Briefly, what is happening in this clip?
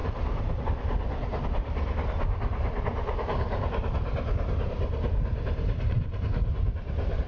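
BR Standard Class 9F 2-10-0 steam locomotive working a passenger train as it approaches.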